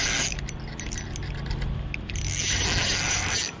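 Spinning reel being cranked against a hooked crappie: a mechanical whirring of the reel in two spells, one at the start and one from about two seconds in until shortly before the end.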